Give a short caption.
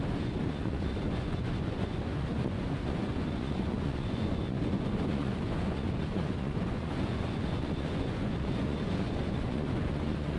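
Steady road and wind noise from a car travelling at motorway speed, a low rushing sound that does not change.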